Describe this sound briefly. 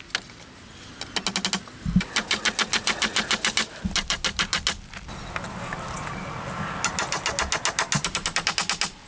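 Nails being hammered into wooden poles.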